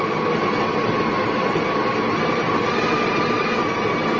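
The built-in conical burr grinder of a Breville (Sage) Barista Express BES870 espresso machine running, grinding coffee beans into the portafilter. It makes a steady motor whine that rises slightly in pitch.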